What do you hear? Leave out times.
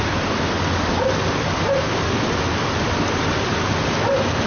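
Steady rain falling, an even hiss, with a dog barking in short yelps a dozen or so times, often two close together.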